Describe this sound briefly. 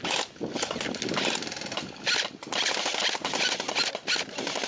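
Airsoft rifles firing in several rapid bursts, each a quick run of sharp clacks.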